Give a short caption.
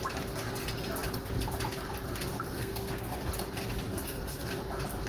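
Light rain falling: many small drop ticks over a soft steady hiss.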